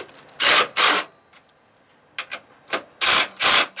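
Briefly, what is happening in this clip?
Cordless DeWalt impact driver with a 15 mm socket, loosening tow-hook bolts. It runs in short trigger bursts.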